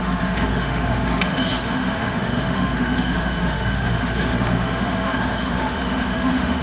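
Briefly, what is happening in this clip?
Electric drill press running steadily while drilling out the rivets that hold the old lining on a tractor brake shoe.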